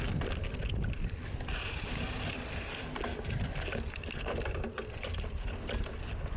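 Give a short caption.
Wind rushing over the microphone of a riding mountain bike, with the bike knocking and rattling over bumps on a dirt trail in many sharp clicks.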